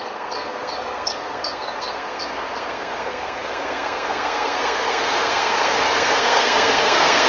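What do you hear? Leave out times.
PKP Cargo ST48 diesel locomotive running light past.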